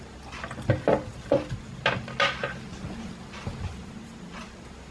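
DJI Mavic plastic charger and its cables being handled and set down on a table: a quick run of sharp clicks and knocks in the first half, the loudest about two and a half seconds in, over a faint low hum.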